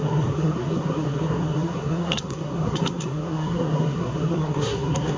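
A steady low hum, with a few brief light clicks in pairs about two and two and a half seconds in, and fainter ones near the end.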